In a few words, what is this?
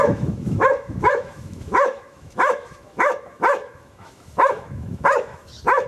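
dog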